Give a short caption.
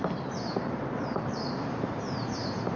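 Hard-soled footsteps clicking at an uneven walking pace, about eight steps, while a small bird chirps over and over in short falling chirps.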